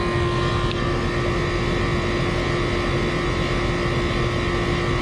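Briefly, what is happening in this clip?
Running 4-ton R-410A outdoor condensing unit: compressor and condenser fan giving a steady hum with one strong constant tone and fainter higher whining tones.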